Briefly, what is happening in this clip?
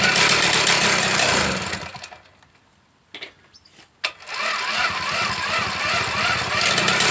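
Jawa Babetta moped's small two-stroke engine being pedal-started from cold.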